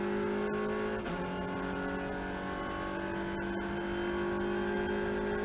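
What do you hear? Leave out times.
Audi RS 3 LMS TCR race car's turbocharged 2.0-litre four-cylinder engine, heard from inside the cockpit on a hot lap.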